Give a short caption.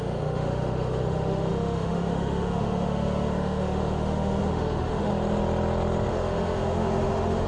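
Coleman 3 hp single-cylinder four-stroke minibike engine, on its stock carburetor, held at full throttle on a top-speed run, its pitch climbing slowly as the bike gains speed.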